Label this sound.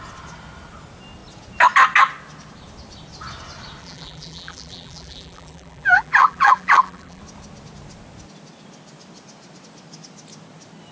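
wild turkey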